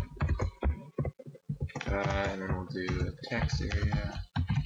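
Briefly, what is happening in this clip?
Rapid typing on a computer keyboard, a quick run of keystroke clicks with a couple of brief pauses.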